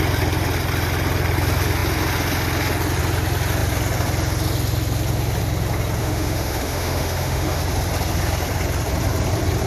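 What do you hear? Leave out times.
Well water gushing steadily from a pump's outlet pipe and splashing into a stone basin, over the steady low running of the water pump's motor.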